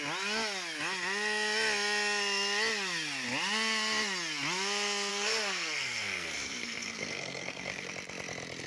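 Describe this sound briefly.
Husqvarna 572XP chainsaw's 70 cc two-stroke engine in a run of short cuts.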